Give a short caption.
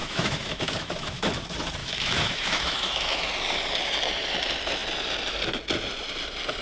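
A loaded plastic ice-fishing sled scraping and hissing as it slides down a snowy bank and out across the lake ice.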